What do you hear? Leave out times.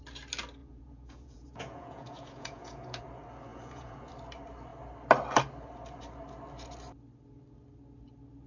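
Cardboard gift box rubbing and scraping as a tight-fitting lid is worked open by hand, with many small clicks. Quieter sliding of a card sleeve and light knocks of a metal incense tin follow.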